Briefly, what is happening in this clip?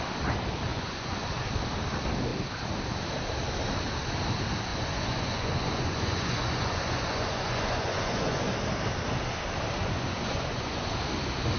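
Surf breaking and churning at close range, with wind buffeting the microphone.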